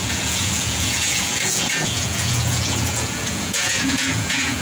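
Washed, drained rice tipped from a colander into an aluminium pot of hot liquid and pushed in with a wooden spatula: a wet rushing and splashing, with a few sharper clatters about a third of the way in and again near the end.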